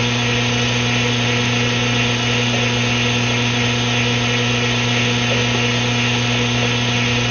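Steady mains hum from a powered-up Sentinel 430 vintage tube television running through a variac: a low, even tone with a second, higher tone above it and faint hiss, unchanging throughout.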